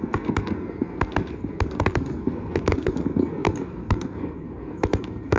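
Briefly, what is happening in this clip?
Fireworks display.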